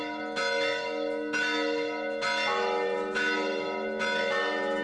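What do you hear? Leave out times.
Church bells ringing.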